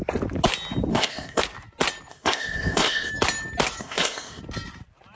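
A string of about nine pistol shots from a red-dot-sighted race pistol, roughly two a second, several followed by the brief ring of steel targets being hit.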